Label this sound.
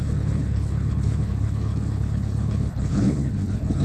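motorcycle engine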